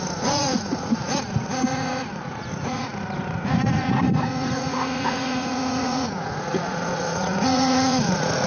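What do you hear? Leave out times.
Gas-powered RC truck's small two-stroke engine buzzing, holding a steady pitch at times and revving up and down.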